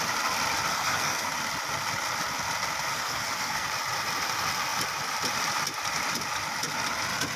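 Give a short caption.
Silage baling-and-wrapping machine running steadily as it wraps a bale in stretch film.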